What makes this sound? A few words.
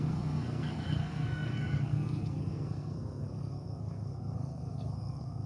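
engine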